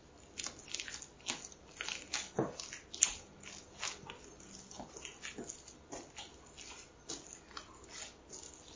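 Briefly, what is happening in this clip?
Sticky, enriched bread dough kneaded by hand in plastic gloves on a wooden board: irregular wet squelching, smacking and tearing sounds as the dough is smeared across the board and peeled off it, with a couple of louder knocks.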